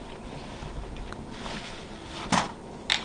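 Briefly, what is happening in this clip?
Light handling noise of small plastic game pieces.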